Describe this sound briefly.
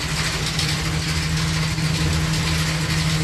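Bale elevator running: a steady motor hum with continual rattling and clicking from its chain.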